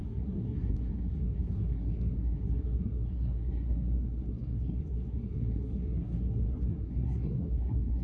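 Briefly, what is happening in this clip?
Steady low cabin roar of an Embraer 190 airliner in flight on approach: the hum of its turbofan engines and rushing airflow, heard from a window seat.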